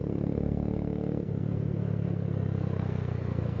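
Single-cylinder 150 cc motorcycle engine running under way, with wind and road noise. About one and a half seconds in, the engine note drops to a lower, fuller pitch.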